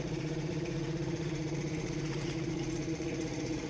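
Steady mechanical hum of a motor running evenly, at one unchanging pitch.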